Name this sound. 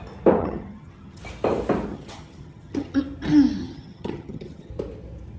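kitchenware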